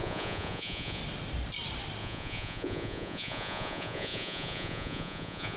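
Metal thurible (censer) clinking on its chains in a few sharp strokes about a second apart, as it is swung to incense the Gospel book, over a low hum of church room tone.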